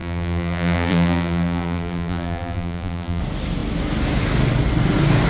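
Steady low hum of motor vehicle engines, growing louder near the end.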